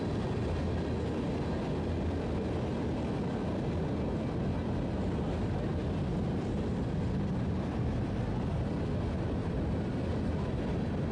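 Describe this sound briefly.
A freight train's Norfolk Southern gondola cars rolling steadily past, with continuous steel wheel-on-rail noise.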